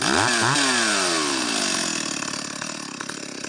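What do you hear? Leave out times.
Stihl 028 AV Super two-stroke chainsaw idling.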